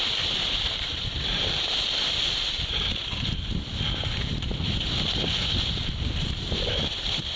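Skis hissing and scraping on groomed snow in a run of turns, the hiss swelling and fading every second or two, with wind buffeting the microphone underneath.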